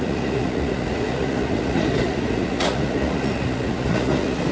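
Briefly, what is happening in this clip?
Diesel railcar running at speed, heard from inside the driver's cab: steady engine and running noise, with wheels clacking over rail joints and through the points of a passing loop.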